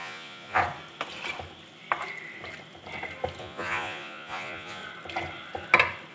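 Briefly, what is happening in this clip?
A wooden spatula stirs and scrapes chicken frying in thick masala paste in a nonstick pan, over a low sizzle. Irregular scrapes and knocks on the pan come throughout.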